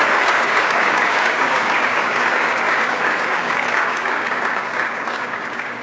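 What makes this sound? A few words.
applause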